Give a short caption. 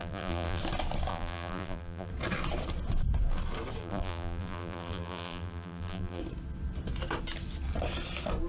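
Cardboard trading-card box and its packaging being opened and handled by hand.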